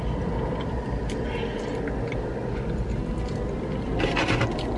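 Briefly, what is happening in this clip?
A car engine idling, heard inside the cabin as a steady low hum.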